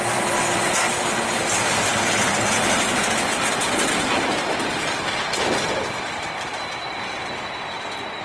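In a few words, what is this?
jet engine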